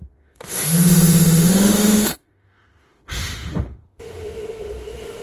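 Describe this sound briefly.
Power drill driving screws through countersunk holes into a plastic wall sleeve flange.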